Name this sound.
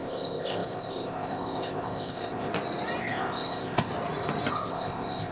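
chirping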